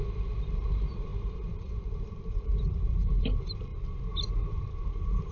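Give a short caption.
Steady low rumble with a faint constant hum, picked up by a nest-box camera's microphone.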